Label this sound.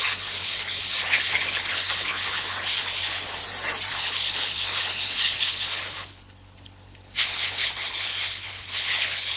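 air blow gun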